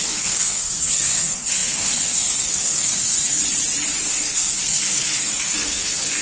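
Pressure washer spraying water onto a rug: a steady hiss that cuts off suddenly near the end, when a pigeon starts cooing.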